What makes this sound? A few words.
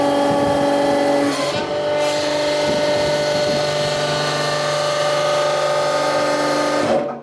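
hydraulic pump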